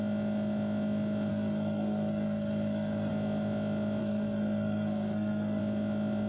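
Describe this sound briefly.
Airbus A330-300's Rolls-Royce Trent 700 turbofan engines at climb power, heard inside the passenger cabin: a loud, steady drone of constant hum tones over rushing airflow noise.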